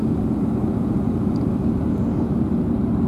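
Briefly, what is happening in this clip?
A steady low mechanical drone with a few held pitches, an engine running at a constant speed, unchanging throughout, with a couple of faint ticks.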